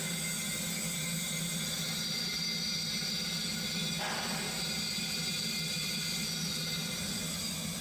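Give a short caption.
Steam hissing steadily from the 1909 steam locomotive A 428 as it stands in steam.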